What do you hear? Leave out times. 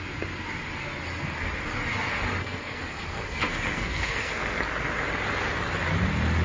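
Heavy rain falling steadily on a city street, with traffic hissing past on the wet road.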